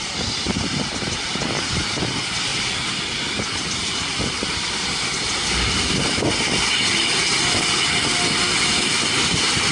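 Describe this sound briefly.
Steam locomotive 3526, a NSW C36 class 4-6-0, drawing slowly into the platform, its steam hiss and running noise growing steadily louder as it comes closer, with scattered knocks along the way.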